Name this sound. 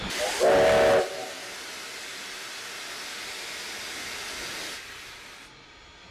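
steam locomotive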